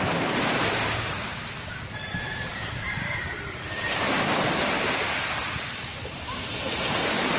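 Small sea waves breaking and washing up a pebble beach, surging three times about four seconds apart, the last surge the loudest.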